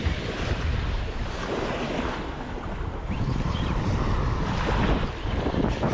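Wind buffeting the microphone, with small waves washing over the sand at the shoreline.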